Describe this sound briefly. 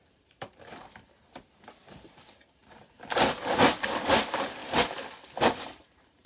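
Gift bag rustling and crinkling as someone rummages through it.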